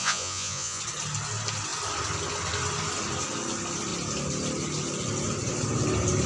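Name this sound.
engine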